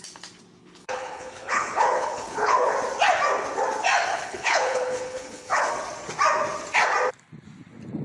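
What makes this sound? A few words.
dog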